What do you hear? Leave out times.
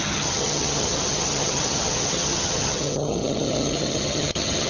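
A rain-swollen forest stream in flash flood, rushing loudly over a fallen log.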